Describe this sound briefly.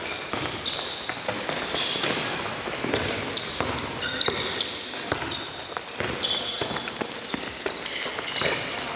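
Handballs bouncing irregularly on a sports hall floor and being caught as players dribble and pass, many short knocks echoing in the large hall.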